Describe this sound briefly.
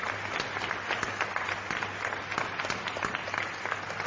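A large hall audience applauding.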